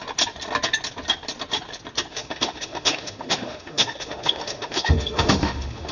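Hand ratchet wrench clicking rapidly, about six clicks a second, backing out a rusted fuel tank strap bolt on a 1976 Trans Am. A louder low rumble of the tank and hardware being handled joins it about four and a half seconds in.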